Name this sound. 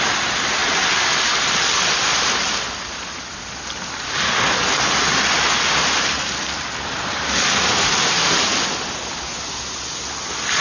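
ocean waves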